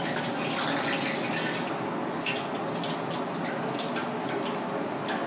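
Water bubbling in a small aluminium pot as a metal ladle stirs through it, with small splashes and light clinks scattered throughout.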